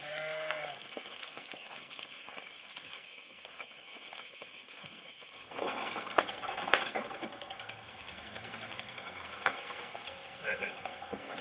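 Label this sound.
bleat and fire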